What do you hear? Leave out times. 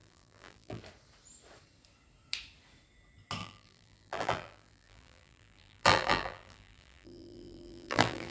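Metal kitchen tongs clinking and scraping against a stainless-steel colander as cooked spaghetti is lifted and dropped back: a string of separate knocks and rattles.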